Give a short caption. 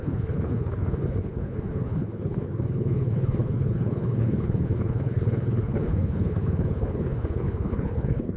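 Small motorcycle engine running while riding along, its note shifting up and down with the throttle.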